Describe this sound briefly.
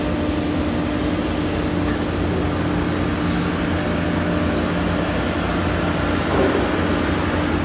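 Tugboat's diesel engines droning steadily with a low, even hum while it works a patrol vessel off the dock.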